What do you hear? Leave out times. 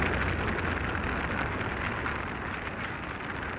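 Vehicle explosion.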